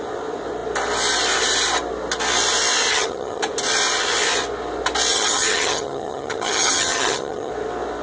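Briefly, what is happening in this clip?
A wooden table leg sanded on a homemade belt-driven disc sander.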